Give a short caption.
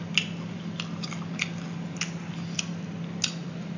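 Close-up chewing and biting of crispy breaded fried chicken tenders.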